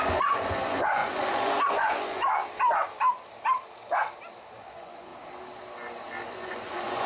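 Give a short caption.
Chihuahua barking at a running electric toy train.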